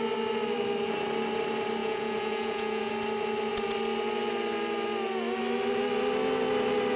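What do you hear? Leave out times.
Four brushless motors of a QAV250 quadcopter (Lumenier 2000 kv motors on Gemfan 5x3 props) whining together in flight, heard through the FPV video downlink's audio.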